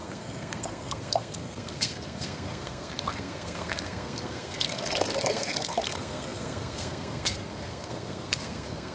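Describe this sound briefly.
Water trickling and splashing as washed rice is scooped out of its rinse water and tipped into a large aluminium pot of coconut milk, with scattered sharp splashes and clicks.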